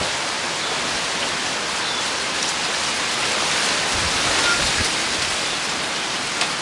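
Wind blowing through trees, tree ferns and palm fronds: a steady rustle of leaves with small swells.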